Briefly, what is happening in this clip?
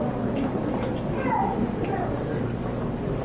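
Indistinct chatter of many children's voices in an audience.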